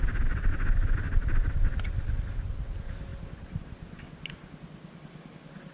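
Hands rubbed briskly together with a dry rasp and rumble, stopping about two and a half seconds in; a couple of light ticks follow.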